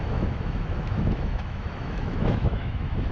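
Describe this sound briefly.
Wind buffeting the microphone of a bicycle-mounted action camera while riding, over the low rumble of city traffic.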